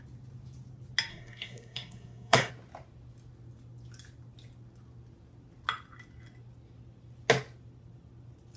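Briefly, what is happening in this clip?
Eggs being cracked on the rim of a plastic blender jar, with the shells set down on a plate.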